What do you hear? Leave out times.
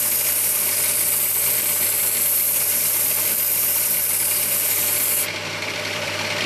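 Electric motor of a small lathe running with a steady hum as it spins a bird-cherry (черёмуха) bowl. Sandpaper pressed against the turning wood gives a rubbing hiss.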